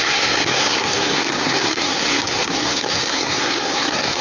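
Stick (shielded metal arc) welding with a 7018 electrode: the arc strikes suddenly at the start and then burns with a steady, dense crackling hiss as a cap pass is run.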